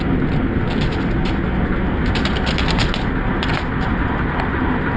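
A cicada fluttering its wings against a wooden deck as a cat bats at it, in several short bursts of rapid clicking buzz over steady outdoor background noise.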